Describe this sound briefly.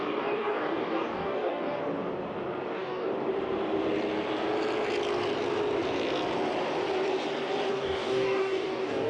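A pack of short-track racing pickup trucks running laps at speed, their engines blending into one loud, steady drone.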